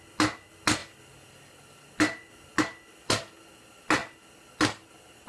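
A hammer tapping the front axle through the fork and wheel hub of a Honda CR250 dirt bike to drive it into place. About nine sharp metallic strikes at uneven spacing, each with a brief ring.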